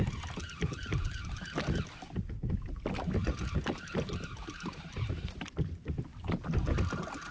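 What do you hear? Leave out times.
Wind buffeting the microphone and water slapping a jet ski's hull, with short bouts of a spinning reel being wound in against a hooked fish.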